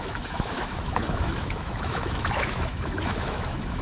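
Steady outdoor noise of a flowing river, with a low rumble and a few faint small clicks.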